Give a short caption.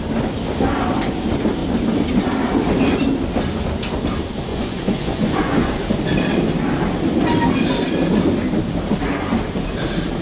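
Cab noise of a 1922 Baldwin 2-8-2 steam locomotive rolling slowly: a steady rumble with irregular clanks and knocks from the running gear and rails.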